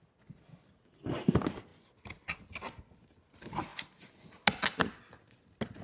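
Cardboard packaging being handled: a product box slid and set on a table and its lid flap pulled open, with irregular scrapes and rustling and a few sharp snaps and knocks about two-thirds of the way in.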